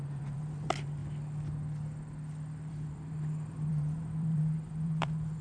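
A baseball pitch smacking into a catcher's leather mitt with a sharp pop about half a second in, and a second, thinner pop near the end, over a steady low hum.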